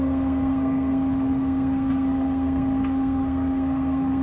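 Hydraulic pump of a Hyd-Mech S-20A Series II horizontal bandsaw running with a steady hum as the saw head lifts.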